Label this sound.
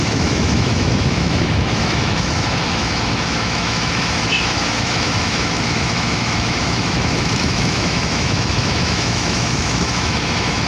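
vehicle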